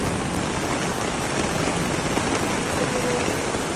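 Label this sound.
rain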